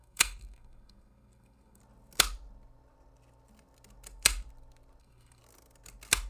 Sound effects > Objects / House appliances
RUBRImpt-Blue Snowball Microphone, CU Balloon Snap Nicholas Judy TDC
A rubber balloon snap.